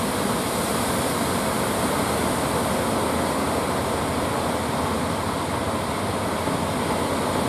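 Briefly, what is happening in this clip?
Steady, even roar of sea surf breaking on the beach, with a low rumble underneath.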